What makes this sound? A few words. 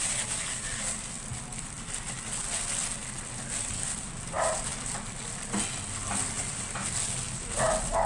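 dog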